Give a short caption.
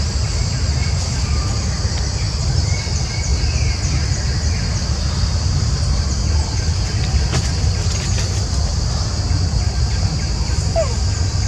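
Steady high-pitched insect chorus over a low rumble.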